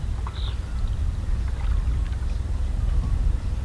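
Steady low wind rumble on the microphone, with faint small splashes and ticks of water lapping in shallow water.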